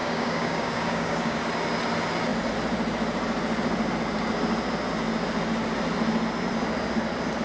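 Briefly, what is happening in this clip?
Food-factory production machinery working.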